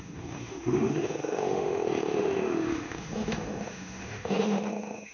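Lions growling and snarling in a confrontation between a nomad male and lionesses: one long, slowly falling growl from about a second in, then a shorter one near the end.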